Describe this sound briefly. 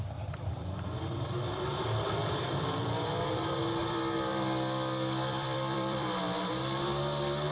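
Pro Stock 4x4 pulling truck engine at full throttle through a pull.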